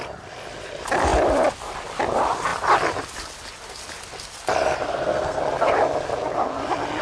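Wolves growling and snarling at one another while feeding on a kill. A wavering whine at the start, short bouts of snarling after it, then steady growling from about four and a half seconds in.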